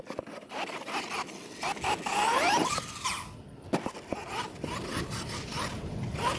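Electric radio-controlled monster trucks running on a dirt track, their motors whining and rising in pitch as they accelerate, with tyres scraping the dirt. A few sharp knocks come from trucks landing or hitting ramps, one about three and a half seconds in.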